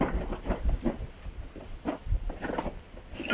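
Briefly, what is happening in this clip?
Plastic ride-on toy car rattling and scraping over concrete paving stones as a toddler pushes it along.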